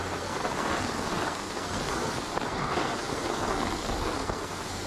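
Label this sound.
skis on snow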